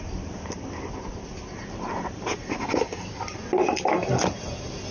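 Hands opening a cardboard earphone box and handling its paperboard tray: a few scrapes and taps, loudest in the second half.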